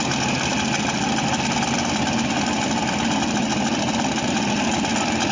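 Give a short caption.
Twin-turbocharged engine of a modified two-wheel-drive pulling truck idling loudly and steadily.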